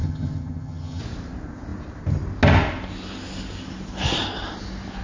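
A single sharp knock about halfway through, with a softer knock just before it and faint handling sounds, over low room noise with a faint steady hum.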